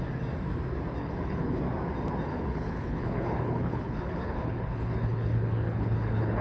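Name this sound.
ship engine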